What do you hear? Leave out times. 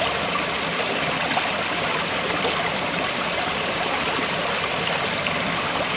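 Gentle forest stream flowing and trickling steadily, an even rush of water without pauses.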